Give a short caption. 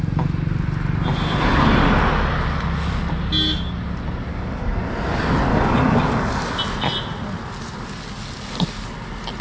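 Road traffic passing: vehicles swelling up and fading away a few times.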